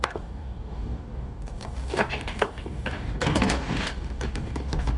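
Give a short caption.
A house door being opened and shut: a run of sharp clicks and rattles from the keys and latch.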